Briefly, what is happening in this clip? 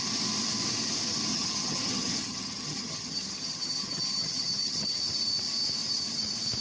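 Horizontal log band saw running steadily as its blade cuts lengthwise through a large log, a steady mechanical hum with a hiss.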